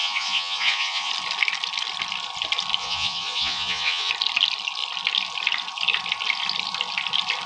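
Besan-battered pumpkin flowers shallow-frying in mustard oil in a non-stick pan, the oil sizzling and crackling steadily on a low flame.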